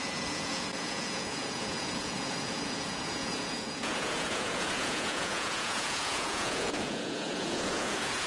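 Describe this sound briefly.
Jet engine noise from an F/A-18 Super Hornet at full power on a carrier's catapult.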